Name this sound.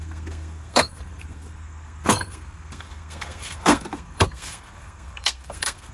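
lawn mower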